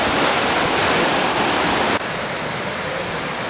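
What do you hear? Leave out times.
Mountain creek water rushing down a rocky waterfall cascade, a steady dense rush.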